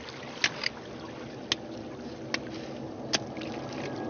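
About five sharp clicks, spaced irregularly, of a snail shell being knocked and broken against rock, over steady water lapping at the jetty rocks.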